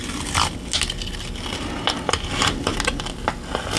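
Blue painter's masking tape being handled, pressed down and pulled on the cutting mat: a string of short crinkles and crackles with a few sharper clicks.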